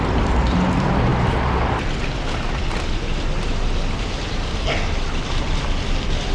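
Thermal spring fountain's water splashing into its stone basin, a steady rushing noise that cuts off abruptly about two seconds in. It is followed by steady open-air street noise with wind on the microphone.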